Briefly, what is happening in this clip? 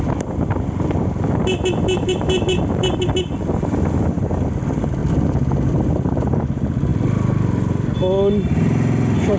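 Bajaj Pulsar NS200's single-cylinder engine running steadily as the bike is ridden, with heavy rumbling road and wind noise.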